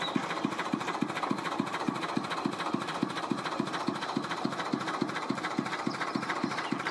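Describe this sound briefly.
Small narrow-gauge Motor Rail industrial locomotive's engine idling with a rapid, even knocking beat.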